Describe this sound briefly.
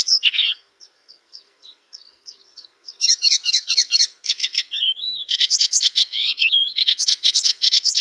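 Warbler singing.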